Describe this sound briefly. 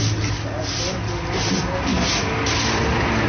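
Swishing strokes of a long straw broom sweeping a dusty concrete floor, under people talking.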